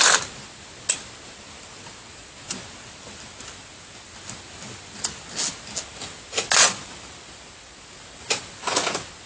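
Scattered metal clicks and knocks as the steel top block and its bolts are handled on a small engine made from a refrigerator compressor. There is a cluster of clicks at the start, the sharpest knock about six and a half seconds in, and a short rattle near the end.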